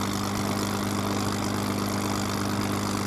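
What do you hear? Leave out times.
Spitfire Mk XVI's Packard-built Rolls-Royce Merlin V12 starting up.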